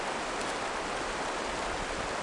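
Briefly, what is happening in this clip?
Steady rush of a shallow river flowing over rocks.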